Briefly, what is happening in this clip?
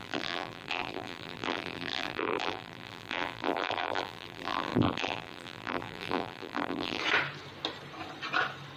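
A steel spoon stirring and scraping thick, simmering palkova (milk reduced with sugar and fried nuts) around a nonstick pan, in quick irregular strokes.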